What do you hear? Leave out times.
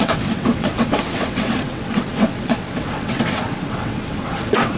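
Pink glue-and-detergent slime being kneaded, pressed and poked with the fingers against the tabletop: scattered soft clicks and small wet pops.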